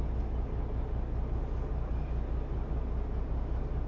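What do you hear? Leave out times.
Steady low rumble of an idling engine, with a few faint light clicks.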